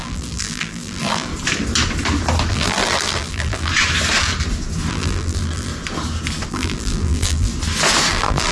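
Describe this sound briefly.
Food-prep handling noises: a plastic shredded-cheese bag rustling and paper plates being moved on a stone counter, with scattered light clicks.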